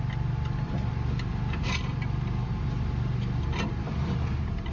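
A steady, loud, low engine drone, with a few sharp clicks of metal parts being handled.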